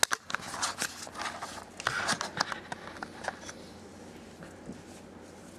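Close handling noise of a hand stroking a cat's fur beside the camera: rustling and scraping with a few sharp clicks, dying down to a faint steady background about three and a half seconds in.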